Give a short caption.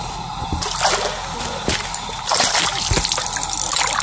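Water sloshing and splashing in irregular bursts, with scattered knocks and clicks.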